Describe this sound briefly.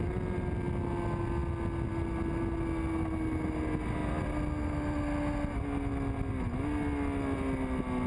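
1999 Kawasaki ZX-6R's 600 cc inline-four engine running hard at high revs.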